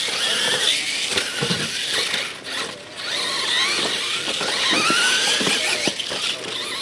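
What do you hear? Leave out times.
Electric Losi LMT radio-controlled monster trucks racing on dirt: their motors and drivetrains whine, rising and falling in pitch with the throttle, over tyre noise, with occasional knocks.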